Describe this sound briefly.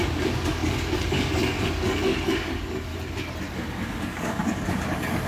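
Heavy machinery running steadily: a Volvo EC380DL excavator's diesel engine and a tracked mobile rock crusher working together, with a rattling, crunching din as broken stone is dug and fed through the crusher.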